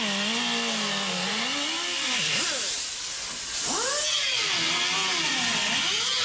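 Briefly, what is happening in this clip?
Air-powered cutoff wheel (muffler cutter) cutting through car-body sheet steel around a brass-brazed seam. Its whine swoops up and down in pitch several times as the load on the wheel changes.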